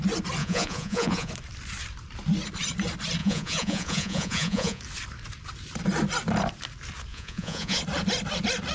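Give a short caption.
Farrier's hoof rasp being drawn back and forth across the bottom of a horse's hoof, rasping down the hoof wall and sole.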